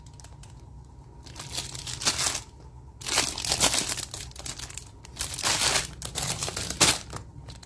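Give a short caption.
Clear plastic bags around Pop It fidget toys crinkling in irregular bursts as the bagged toys are picked up, moved and laid out.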